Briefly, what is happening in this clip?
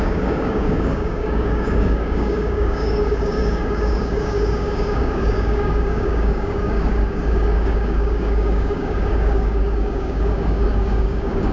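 Metro train running at speed, heard from inside the passenger car: a loud, steady rumble of wheels and running gear.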